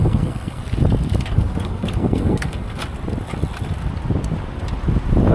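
Wind buffeting the microphone of a camera riding along on a bicycle, a rough rumble that swells and eases, with scattered small clicks and rattles.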